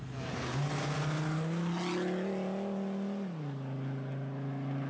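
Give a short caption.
Rally car engine under hard acceleration on a gravel road.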